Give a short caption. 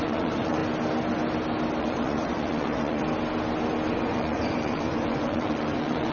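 A steady mechanical drone holding one low pitch under a constant hiss.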